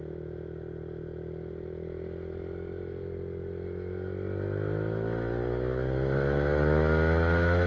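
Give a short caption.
Yamaha R15's single-cylinder engine through an aftermarket Akrapovic exhaust, under way, its note climbing and dropping with the gear changes.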